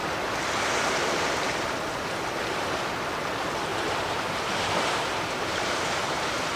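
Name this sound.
waves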